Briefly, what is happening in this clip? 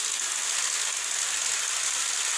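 KATO N-gauge 185 series model trains running on layout track: a steady, high-pitched whir of the motor and small wheels rolling on the rails.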